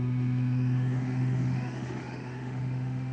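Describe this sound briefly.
Toyota 4Runner turbo diesel engine pulling hard across sand.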